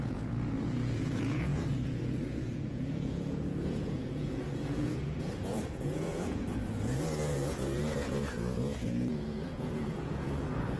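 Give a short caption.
Several enduro dirt bike engines revving hard, the pitch rising and falling over and over as the riders work the throttle.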